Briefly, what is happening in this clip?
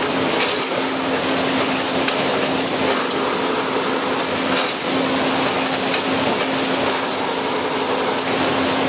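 International Baler TR12-T100 two-ram cardboard baler and its high-pressure hydraulics running loud and steady.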